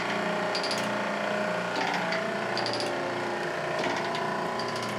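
EFM coal stoker's motor and gearbox drive running steadily, with a sharp tick about once a second. The owners place the noise between the gearbox and the motor, probably at the coupler.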